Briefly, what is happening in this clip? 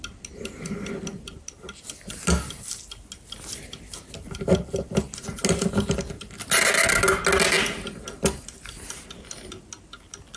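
Circa-1760 James Cowan silver verge fusee pocket watch ticking rapidly and faintly. Gloved hands handle the case with several spells of rubbing and knocking.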